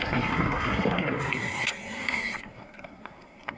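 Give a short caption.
Scuba regulator exhaust heard underwater.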